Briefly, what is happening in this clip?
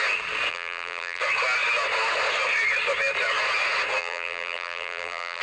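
A CB radio's speaker putting out heavy static with a faint, garbled voice buried in it: a weak, distant station coming in through the noise.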